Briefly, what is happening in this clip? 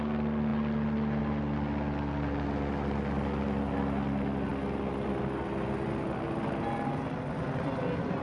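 A helicopter flying overhead.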